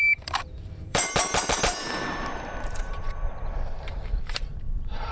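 A shot timer's start beep, then about a second later a rapid string of roughly six 9mm pistol shots from a Lone Wolf Dusk 19 Glock-clone pistol, about a sixth of a second apart, with steel targets ringing on after the string.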